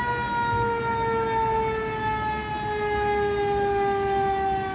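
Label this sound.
siren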